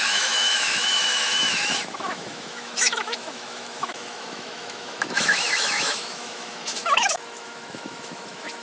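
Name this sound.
drill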